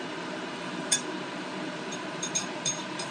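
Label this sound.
tweezers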